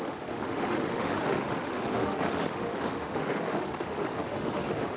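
Wind buffeting the camera's microphone: a loud, steady rushing noise that flutters in strength.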